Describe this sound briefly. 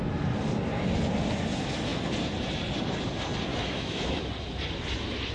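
Jet airliner passing close by.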